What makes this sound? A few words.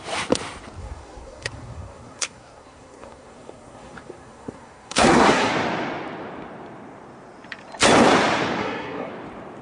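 revolver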